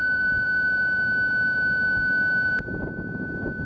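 WSPR beacon tone played from a mobile phone's speaker into a transceiver's hand microphone to key it on VOX: a single steady whistle-like pitch. Almost three seconds in, it drops with a click to a much quieter level and carries on.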